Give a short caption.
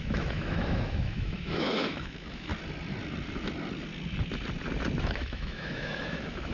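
Mountain bike rolling fast down a dirt singletrack: a continuous rough rumble of tyres on dirt and wind on the microphone, with several sharp knocks as the bike jolts over bumps.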